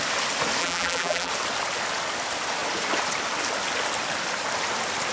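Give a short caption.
Shallow floodwater rushing steadily over stones.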